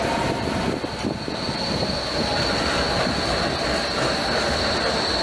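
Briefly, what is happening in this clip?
Berlin BVG trams passing close by.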